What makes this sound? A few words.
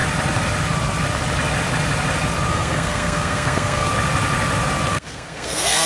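chainsaw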